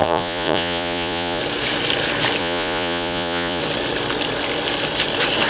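Pot of salted water at a full boil, a steady bubbling hiss, with a few light clicks in the first second.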